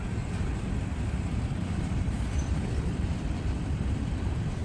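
Freight train cars rolling slowly past, a steady low rumble.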